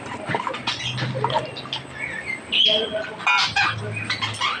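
Birds chirping and calling, a scatter of short high chirps with one louder call about three and a half seconds in.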